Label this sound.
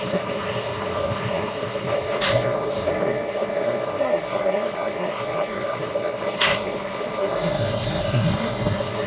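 metal lathe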